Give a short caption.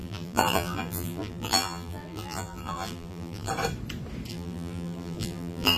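Metal spoon clinking and scraping against a plate during a meal: about a dozen sharp, irregular clinks.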